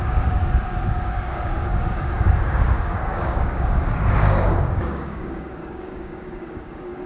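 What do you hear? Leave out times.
Wind rushing over a bicycle-mounted camera on a road ride, with a tanker truck driving past in the opposite lane.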